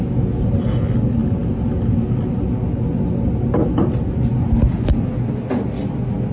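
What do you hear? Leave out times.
Steady low hum of laboratory room tone with a few scattered sharp clicks and knocks.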